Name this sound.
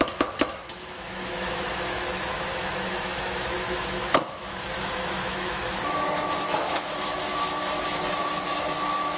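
motor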